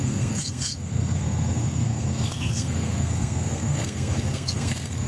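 Short, high, squeaky chirps of songbird nestlings begging from the nest, a few times, one of them falling in pitch, over a loud steady low rumble.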